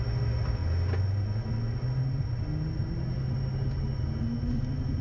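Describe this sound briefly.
Bombardier Challenger 350 business jet gathering speed on its takeoff roll: a loud, steady rumble with tones that rise slowly in pitch.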